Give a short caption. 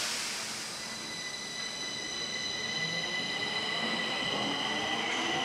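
Stockholm metro train in the underground station.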